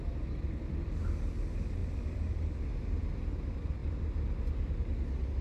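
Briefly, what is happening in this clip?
Class 158 diesel multiple unit approaching the level crossing.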